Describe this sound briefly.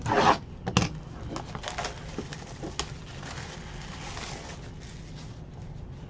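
Plastic shrink wrap being torn and stripped off a Panini Court Kings trading-card box.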